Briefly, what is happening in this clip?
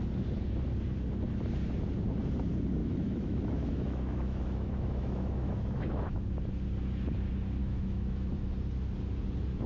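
25 hp Mercury four-stroke outboard motor running at a steady speed while under way.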